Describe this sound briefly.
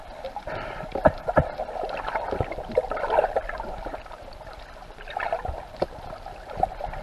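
Muffled watery rushing and gurgling picked up by a camera held underwater while snorkelling, with scattered small clicks and crackles throughout.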